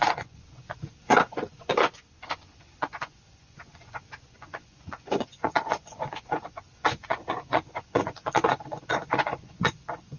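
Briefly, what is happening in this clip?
Small metallic clicks and taps as brass transmission-cooler fittings are handled and threaded by hand into the radiator's cooler ports.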